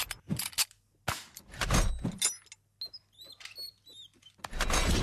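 Plastic clicks, snaps and knocks of a GoPro Hero 7 Black action camera being handled and fitted into its frame mount, with the mount's thumbscrew being worked. Two louder rushing bursts come at the start and near the end, and a few short high chirps just past the middle.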